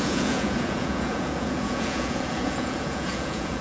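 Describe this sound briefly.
Diesel locomotive air horn sounding two long chord blasts for a grade crossing.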